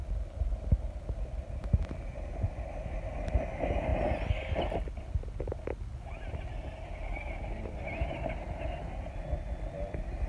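Electric motor and gears of an RC rock crawler whining as it drives over rocky dirt, dropping out for about a second midway and then picking up again. Low wind rumble on the microphone underneath.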